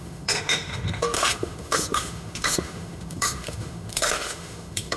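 Metal tongs tossing a salad in a stainless steel mixing bowl, clinking and scraping against the bowl's sides at irregular moments.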